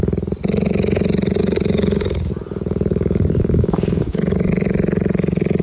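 Cheetah purring: a continuous, fast, rough pulsing that swells and eases, softer for a stretch in the middle.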